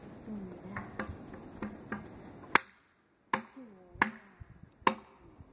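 Machete chopping into a wooden stick laid across a log. A few light knocks come first, then four sharp, loud chops in the second half, each a little under a second apart.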